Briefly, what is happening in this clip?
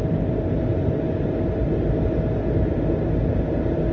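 Airbus A220-100 cabin sound in the climb just after takeoff: the Pratt & Whitney PW1500G geared turbofan engines running at climb power, a steady rushing noise with a constant mid-pitched hum over it.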